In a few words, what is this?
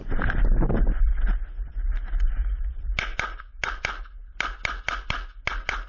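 gunfire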